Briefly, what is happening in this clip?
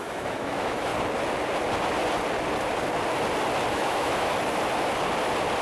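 A motor scooter riding along at speed: a steady rush of wind over the microphone with the engine running underneath.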